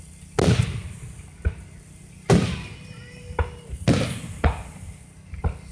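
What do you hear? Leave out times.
Aerial fireworks shells bursting.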